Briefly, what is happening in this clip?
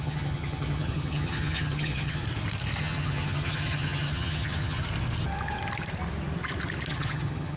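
Water poured in a stream onto cut fish pieces in a stainless steel bowl, trickling and splashing as the pieces are washed and rubbed by hand.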